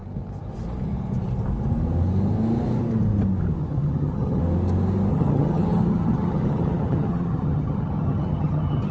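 A car engine pulling away and accelerating, its note rising, dipping briefly about three seconds in and rising again, then easing off near the end as the car slows, over tyre and road noise. Near the end a faint two-tone warning alarm starts up.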